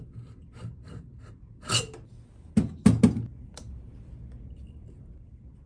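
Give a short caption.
Clinks and knocks of the aluminium cylinder head and cylinder of a 66/80 cc two-stroke bicycle engine as they are lifted off and set down on a wooden workbench during teardown.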